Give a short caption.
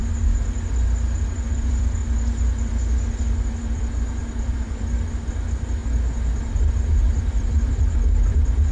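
Replica Sopwith Pup's engine running steadily at idle while the aircraft stands still, with a heavy low rumble and a steady hum.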